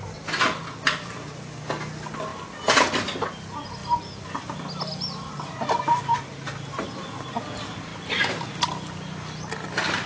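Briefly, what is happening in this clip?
Light clicks and taps of a metal spoon and wooden chopsticks against a ceramic bowl while a young monkey is hand-fed noodles.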